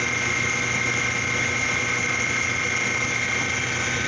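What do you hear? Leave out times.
A steady hum and hiss with a thin, high, unchanging whine.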